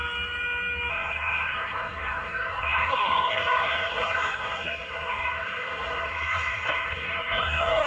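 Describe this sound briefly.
An electric siren sounding for a ceremonial launch.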